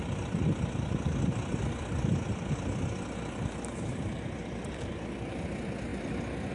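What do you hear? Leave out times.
Wind buffeting the phone's microphone in uneven low rumbles, over the approach of a passenger train hauled by an EU160 electric locomotive.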